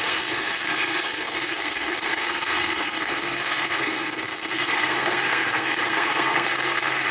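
Electric arc welding with a small inverter welder: the arc is struck just after the start and runs a steady, loud crackling hiss as the bead is laid.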